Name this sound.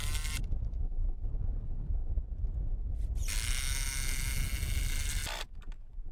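power tool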